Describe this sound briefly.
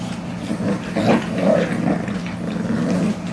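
Shih Tzu puppies play-growling in irregular bursts as they wrestle and tug at a towel, with a few sharp clicks and taps from paws and claws on a hardwood floor. A steady low hum runs underneath.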